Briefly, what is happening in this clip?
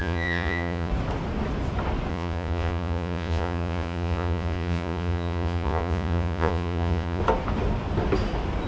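Steady low rumble of an underground subway station.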